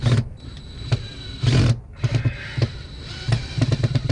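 Cordless drill-driver backing out a mounting screw, the motor run in a string of short stop-start bursts with a high whine.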